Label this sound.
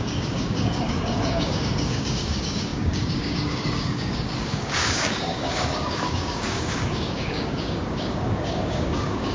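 bird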